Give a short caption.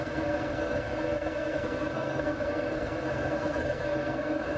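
Steady, loud droning rush of a flame and its hot exhaust blowing through a long metal exhaust pipe, with several steady tones ringing over the noise and no change throughout.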